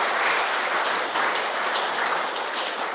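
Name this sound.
applause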